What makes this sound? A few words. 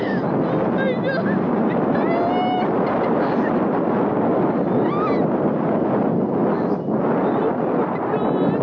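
gull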